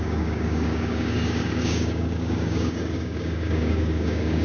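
Arctic Cat Bearcat wide-track snowmobile engine running at a steady cruising speed, heard on board the moving machine, with a brief rush of hiss about two seconds in.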